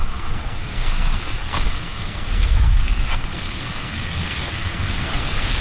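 Wind buffeting the camera's microphone, with low rumbling gusts at the start and about three seconds in, and a few faint knocks as the camera is swung around.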